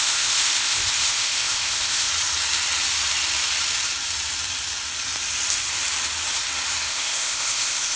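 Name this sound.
frying bacon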